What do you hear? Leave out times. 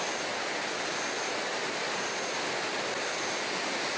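Steady wash of rippling sea water and wind, an even hiss with no distinct splashes.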